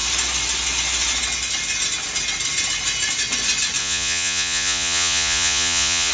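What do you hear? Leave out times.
Automatic nail sorting machine running, sorting about 400 nails a minute: its vibratory bowl feeder and rotating inspection disc make a steady, high-pitched mechanical rattle and hiss.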